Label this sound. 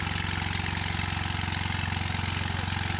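engine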